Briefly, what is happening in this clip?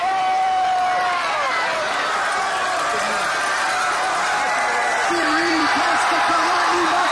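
Football crowd cheering and yelling for a touchdown run, many voices shouting at once.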